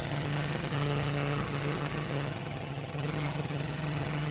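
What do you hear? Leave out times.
Suzuki Gixxer motorcycle engine running while the bike is ridden over a rough dirt track, heard from on board. The engine note is steady, easing off and picking up again several times as the throttle is rolled off and reopened.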